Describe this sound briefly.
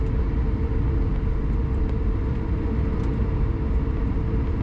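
Airbus A220-300 cabin noise from a window seat near the front: the Pratt & Whitney PW1500G geared turbofans running, a steady loud low rumble with a steady hum over it.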